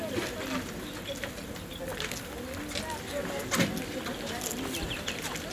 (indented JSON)
{
  "title": "Kotlas, Oblast d'Arkhangelsk, Russie - Pirojki",
  "date": "2013-05-20 15:19:00",
  "description": "ORTF stéréo system with pirojki jarenoe.",
  "latitude": "61.25",
  "longitude": "46.62",
  "altitude": "79",
  "timezone": "Europe/Moscow"
}